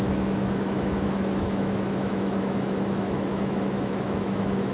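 Machinery of a large cable ferry running steadily under way, a constant hum with an even rumble beneath it.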